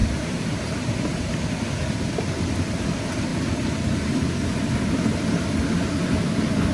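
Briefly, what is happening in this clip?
Waterfall: falling water rushing steadily.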